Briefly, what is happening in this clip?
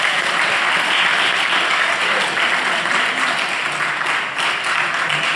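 An audience applauding.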